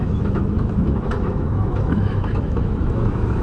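Steady road and engine noise of a moving vehicle: a low rumble with a constant engine hum.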